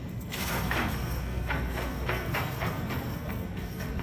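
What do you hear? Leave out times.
A steady low rumble of a large indoor arena.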